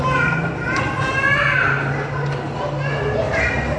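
A young child's voice, talking or making play noises in several short, high-pitched phrases.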